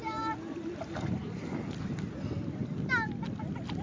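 Steady wind noise buffeting the microphone over lapping water, with two short high-pitched voice calls, one just after the start and one about three seconds in.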